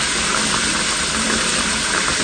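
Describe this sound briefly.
Kitchen sink tap running a thin stream into a full metal pot, the water splashing in a steady, even rush used as white noise to calm a baby.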